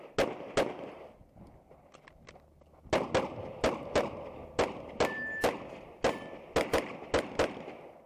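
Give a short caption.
Handgun fired in rapid strings from the shooter's own position.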